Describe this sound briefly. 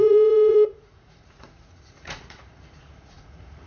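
A call being placed on a corded desk telephone.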